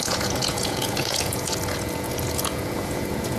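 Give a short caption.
Water poured in a thin stream from a steel vessel into a clay pot of thick coconut curry, faint, with a few light clicks and drips.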